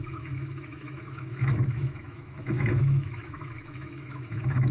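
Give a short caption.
Sculling quad rowing shell under way.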